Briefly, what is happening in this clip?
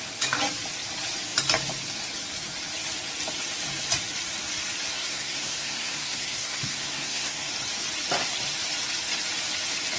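Chicken pieces sizzling steadily as they fry in hot oil in a metal wok.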